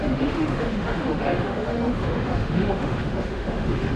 nikkō, tōshō-gu shrine, walkway - nikkō, tōshō-gushrine, walkway
on the walkway to the famous traditional nikkō tōshō-gū shrine, build 1636 - footsteps on the stoney uphill path, two guides explaining the location to japanese visitors
international city scapes and topographic field recordings
20 August